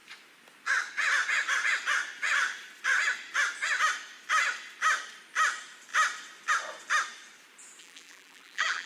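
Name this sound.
crow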